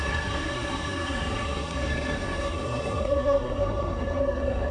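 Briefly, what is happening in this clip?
Helicopter in cruising flight heard from inside the cabin: a steady low rotor rumble under several constant engine and transmission whines.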